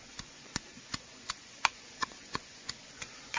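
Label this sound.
knocking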